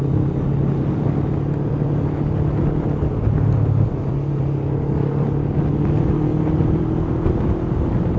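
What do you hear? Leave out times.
Honda CBF500 parallel-twin motorcycle engine running at a steady cruising pace, its note rising and falling slightly, over road and wind noise, heard from on the bike.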